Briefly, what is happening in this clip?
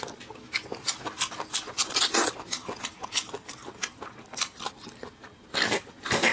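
Close-miked slurping and sucking of marrow out of cut marrow-bone sections.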